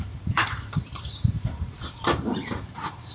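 Plastic quad roller skates rolling on a tiled patio: a low rumble with a few sharp clacks, the loudest about half a second in.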